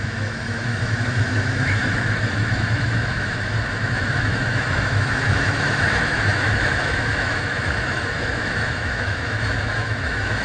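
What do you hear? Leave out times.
Car driving at speed, heard through a camera mounted outside on its body: a steady rush of wind over the microphone, with engine and tyre noise underneath.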